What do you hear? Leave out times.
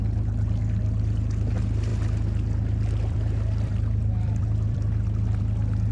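A boat's engine drones steadily as a low, even hum, with a wash of water noise over it.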